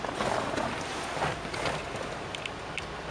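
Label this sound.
rustling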